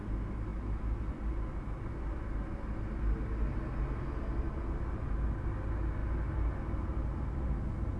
sounds below the street in an old drain tunnel. recorded during a sound workshop organized by the Museum Sztuki of Lodz